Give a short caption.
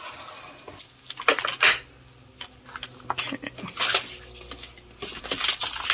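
Hands rubbing and pressing glued paper flat onto a journal page on a craft table.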